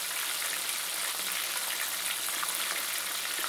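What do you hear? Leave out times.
Panko-breaded bull testicles deep-frying in hot oil in a cast-iron skillet: a steady sizzle with fine crackling throughout.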